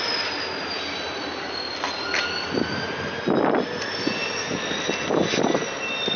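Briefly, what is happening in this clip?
Freight train rolling slowly, its wheel flanges squealing in long wavering high tones.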